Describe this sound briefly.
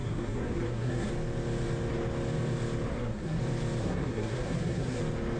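Boat engine running at speed, heard from inside the closed pilothouse cabin with hull and water noise.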